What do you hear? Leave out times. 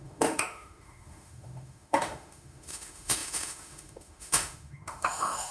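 A metal ladle knocking and scraping against the side of a metal wok while chicken curry is stirred: a dozen or so irregular clanks, a few of them ringing briefly.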